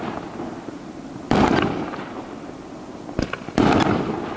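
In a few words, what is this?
fireworks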